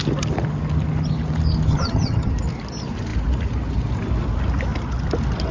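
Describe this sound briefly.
Ducks quacking.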